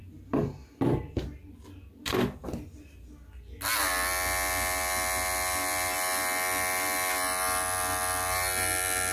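A few sharp snips of grooming scissors, then a cordless pet clipper switched on about four seconds in and running with a steady buzz as it trims a small dog's paw, stopping near the end.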